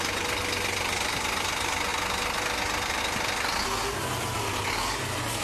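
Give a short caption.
Ford Ranger pickup driving on a rutted dirt road, heard from inside the cabin.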